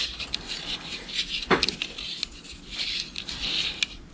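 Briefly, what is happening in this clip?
Flat driver of a Leatherman multi-tool scraping and clicking in the battery-cap slot of a Trijicon SRO red dot sight as the cap is worked: a quiet, irregular run of small scratchy scrapes and ticks.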